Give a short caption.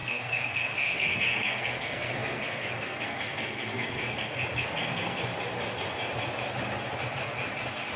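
O-scale model trains running on the track: a steady whirring rumble of motors and wheels.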